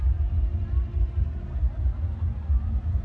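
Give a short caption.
A low, uneven rumble of wind buffeting the microphone.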